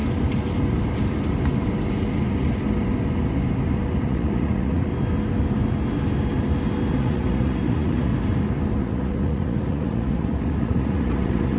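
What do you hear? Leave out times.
Airbus A321 cabin noise on descent, heard from a window seat over the wing: a steady rush of airflow and jet engine drone.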